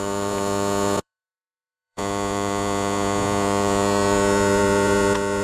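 Steady electric motor hum at an even pitch. It cuts out completely for about a second near the start, then resumes unchanged.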